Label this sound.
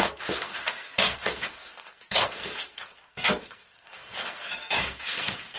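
hatchet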